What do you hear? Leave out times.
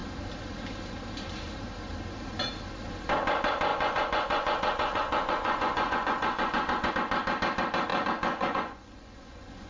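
Cleaver chopping scallions on a wooden cutting board.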